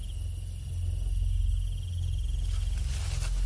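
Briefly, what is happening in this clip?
Crickets chirring steadily in the night, over a low, steady rumbling drone that slowly grows louder.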